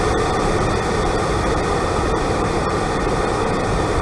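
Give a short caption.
Turbocharged Mk1 Mazda MX-5's four-cylinder engine, fitted with a TD04 turbo, running, heard from inside the engine bay as a loud, steady rushing noise over a low engine hum.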